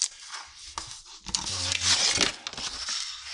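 Hands handling a sheet of watercolor paper and pressing masking tape onto it on a wooden table: rustling and scraping with small clicks, loudest about two seconds in.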